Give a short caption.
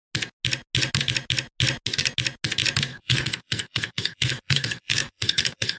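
Typing on a computer keyboard.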